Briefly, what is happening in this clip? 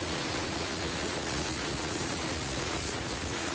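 Compressed air blasting from a blow gun on an air hose, a loud steady hiss as dust is blown out of an air compressor. Late on the blast thins to a higher, lighter hiss.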